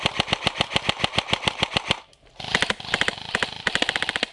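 Airsoft rifle firing two rapid full-auto bursts, separated by a short pause about two seconds in.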